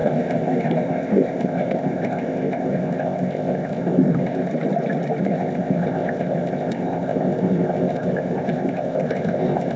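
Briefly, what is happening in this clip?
Steady underwater reef ambience picked up by a GoPro in its waterproof housing: a constant hiss-like wash with faint scattered clicks.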